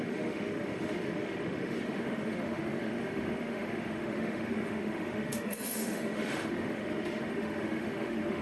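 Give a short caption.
A few sharp knocks sound over a steady low rumble.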